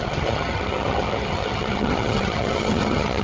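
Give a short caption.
Berlin S-Bahn electric train passing on the station tracks.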